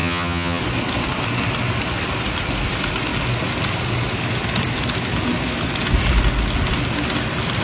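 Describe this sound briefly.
N scale model freight train rolling along the track: a steady, rain-like rattle of small metal wheels, with a few faint clicks.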